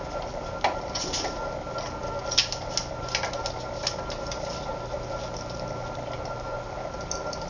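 A steady machine-like hum with scattered small clicks and taps from the cockatiels' beaks and feet working the wooden play stand and the leather-strung log toy.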